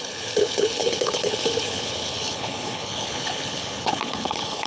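Chopped peppers, onions and garlic tipped into a hot stainless steel pot of browning sausage, sizzling steadily, with scattered clicks and taps in the first second or so and again near the end.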